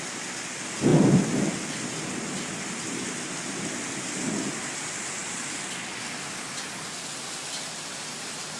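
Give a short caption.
Thunderstorm: rain hissing steadily.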